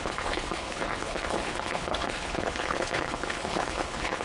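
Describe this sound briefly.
Steady rain, with many close, sharp drops pattering irregularly over a constant hiss.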